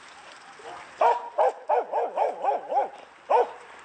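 Young herding dog barking at sheep while chasing them. Two single barks about a second in, then a quick run of about six barks, and two more near the end.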